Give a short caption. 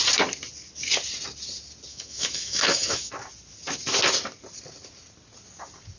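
Sheets of printed writing paper rustling and sliding against each other as they are handled, shuffled and spread out by hand, in many irregular swishes.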